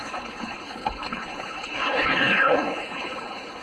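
Water splashing and rushing around a sea kayak, with a brief knock about a second in and a louder rushing whoosh about two seconds in that lasts about a second.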